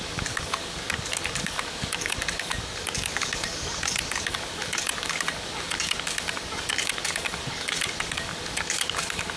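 Seneca Dragonfly Mk2 multi-pump .22 air rifle being pumped up: a long series of sharp clicks and clacks from the pump lever, several a second, as each stroke charges the air cylinder, here to ten pumps.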